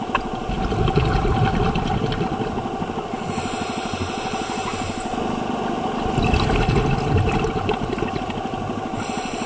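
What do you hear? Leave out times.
A scuba diver's breathing heard underwater.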